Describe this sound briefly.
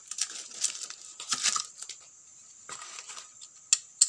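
Plastic bubble-wrap bag crinkling and rustling as stacked circular printed circuit boards are handled and slid out of it.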